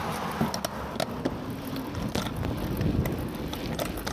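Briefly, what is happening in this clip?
Riding noise picked up by a camera on a moving bicycle: a steady low rumble of road and wind noise, with frequent sharp clicks and rattles.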